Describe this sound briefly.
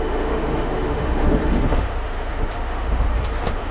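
A fishing boat's engine running steadily, a low constant sound.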